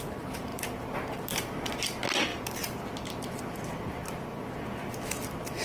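Catalog paper and clear tape being handled while a small packet is wrapped: scattered small clicks and rustles, with one louder short tear of tape about two seconds in.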